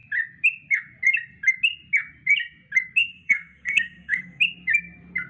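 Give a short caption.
Yellow-vented bulbul (trucukan) calls in a fast, rapid-fire chattering run.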